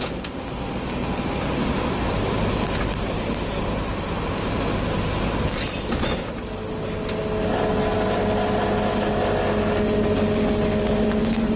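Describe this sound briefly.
Scania OmniCity N230UD double-decker bus heard from inside on the move.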